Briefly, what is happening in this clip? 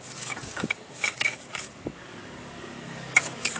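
Paintbrush scrubbing the oily timing gears and pulleys of a Toyota 2C diesel engine.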